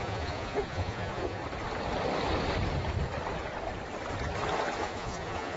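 Sea water washing and gurgling against the rocks at the shoreline in a steady wash, with two brief sharp clicks about half a second in.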